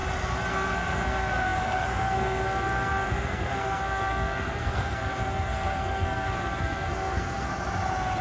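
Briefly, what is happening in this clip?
Diesel farm machinery running steadily under load: a tractor or combine harvester engine rumbling, with a steady high whine over it that wavers a little in pitch.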